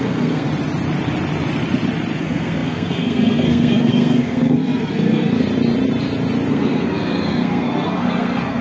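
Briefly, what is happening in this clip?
A convoy of motorcycles and other road traffic passing close by, engines running steadily.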